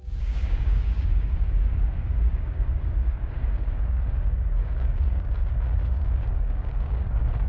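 Rocket launch noise of the Space Shuttle's engines and boosters: a loud, deep, steady rumble that comes in suddenly just after the start.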